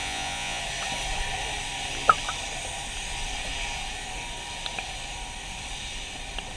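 Steady outdoor hiss of open water and breeze around a fishing boat, with one sharp click about two seconds in.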